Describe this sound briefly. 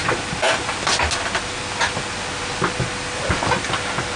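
A dry, scuffed-up flat watercolour brush, its hairs splayed, dabbing lightly and repeatedly on paper to stipple leaves.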